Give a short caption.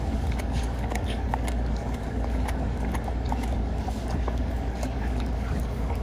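Mother German Shepherd licking her newborn puppy clean: faint, irregular wet clicks and smacks over a steady low hum.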